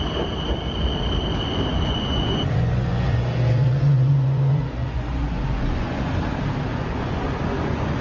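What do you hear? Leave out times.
Busy street traffic.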